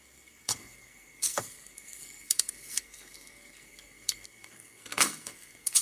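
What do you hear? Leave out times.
Scattered light clicks and taps of insulated speaker wire and bare wire being handled on a plastic cutting mat, irregular.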